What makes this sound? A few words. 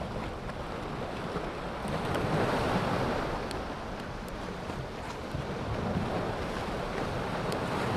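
sea waves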